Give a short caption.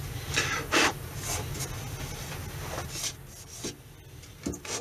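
Hand work on a guitar's wooden fretboard: quick back-and-forth rubbing strokes, first from a flat steel blade scraping the board.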